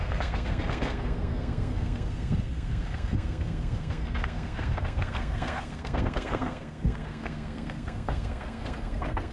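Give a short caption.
Mountain bike riding a dirt trail: steady wind buffeting on the camera microphone over the rumble of knobby tyres, with frequent short rattles and knocks as the bike goes over bumps.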